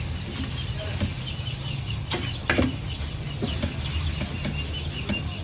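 A wooden spatula stirring and scraping food frying in a metal pan, with scattered knocks against the pan, the loudest about two and a half seconds in. Hens cluck and small birds chirp around it.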